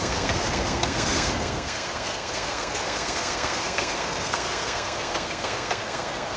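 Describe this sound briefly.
Freight wagons rolling steadily past on the rails, a continuous noisy rumble of wheels on track.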